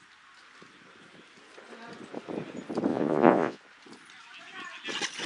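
People's voices, spectators or players talking and calling out, quiet at first and loudest about two and a half to three and a half seconds in.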